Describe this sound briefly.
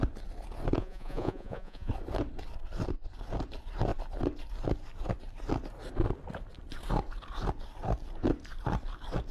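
Close-miked chewing and biting of soft crushed ice.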